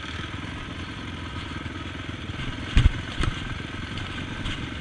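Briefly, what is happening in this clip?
Single-cylinder four-stroke engine of a Honda TRX450 sport quad running along a rough dirt trail.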